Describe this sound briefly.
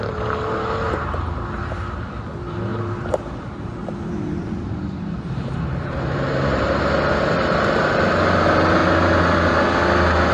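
Cadillac CT4-V Blackwing's twin-turbo 3.6-litre V6 exhaust at speed on a racetrack, the engine note rising and falling in pitch as it accelerates.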